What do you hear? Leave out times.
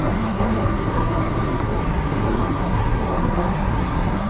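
Running sound inside a Tobu 9000 series armature-chopper electric train, recorded in the motor car that carries the motor-generator and HS-20 air compressor, as it runs between stations. A steady rumble of wheels on rail, with a constant low hum and faint whining tones that sink slowly in pitch.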